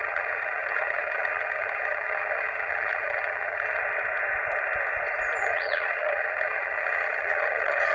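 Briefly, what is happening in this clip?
Yaesu FT-857 transceiver's speaker playing a single-sideband voice signal on the 20-metre band, thin and narrow-sounding over steady hiss.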